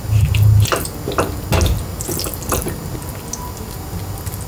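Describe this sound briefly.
Spatula mixing and stirring a wet, chunky seasoning mixture in a stainless steel frying pan: wet squelching with clicks and scrapes against the pan.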